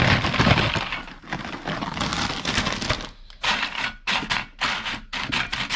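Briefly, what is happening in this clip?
Foil bag of tortilla chips crinkling as the chips are shaken out and clatter into a ceramic dish.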